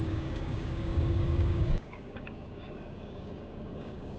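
Camper van driving, heard from inside the cab: a low engine and road rumble with a steady hum. About two seconds in it cuts off abruptly to a much quieter, even background noise with a few faint ticks.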